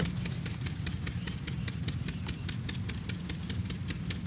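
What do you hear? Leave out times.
Old 8 hp Kirloskar single-cylinder diesel engine running with a rapid, even beat, a flame held at its air intake to help it through a cold start.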